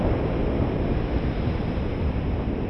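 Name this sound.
wind noise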